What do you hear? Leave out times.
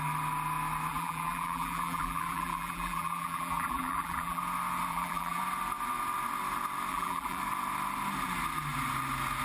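Sports racing car's engine pulling hard on track, heard from on board over steady wind and road noise.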